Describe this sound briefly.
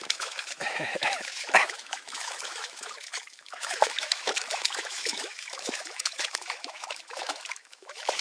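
A small hooked pike thrashing and splashing at the water's surface beside the kayak, in a dense irregular run of splashes with a few sharper slaps.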